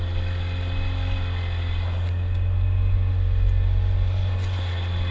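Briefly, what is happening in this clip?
Outboard motor of a small open fishing boat running steadily under way, a low even drone, with water washing along the hull.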